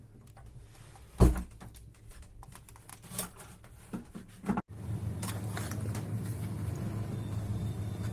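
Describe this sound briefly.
Scattered small clicks and scrapes of a screwdriver and pliers working on switch terminals and wires in an opened switchboard, as the mains phase wire is unscrewed and pulled off the switches.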